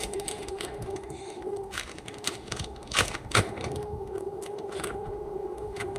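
Crinkling and tearing of a hockey card pack's foil wrapper as it is opened by hand, a run of small crackles with a louder crackling tear about three seconds in. A steady low hum lies underneath.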